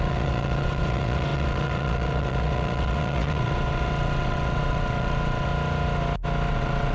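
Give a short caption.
Small gas engine of a Performance Built hydraulic log splitter running steadily while firewood is split.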